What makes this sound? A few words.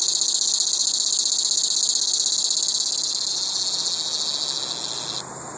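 cicada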